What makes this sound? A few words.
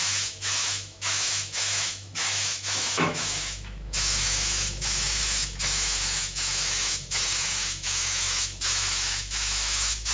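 spray gun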